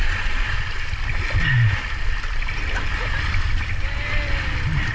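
River water rushing steadily around a raft, over a constant low rumble.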